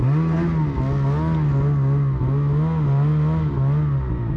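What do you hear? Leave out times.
Snowmobile engine under throttle, its pitch rising and falling again and again as the throttle is worked, holding steady in between.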